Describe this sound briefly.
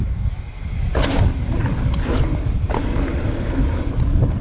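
Wind buffeting an action-camera microphone and mountain bike tyres rumbling over a packed-dirt trail through berms and rollers, with scattered knocks and rattles from the bike.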